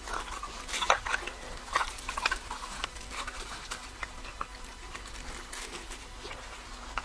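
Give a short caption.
Close-miked eating of braised bone marrow: wet slurping, sucking and smacking mouth sounds, with irregular clicks of a spoon scraping inside the bone.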